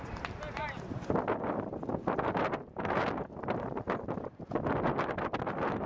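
Outdoor soccer-match sound: people shouting in a run of loud bursts, roughly one a second.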